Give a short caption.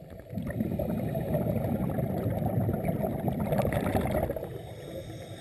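A scuba diver breathing through a regulator underwater.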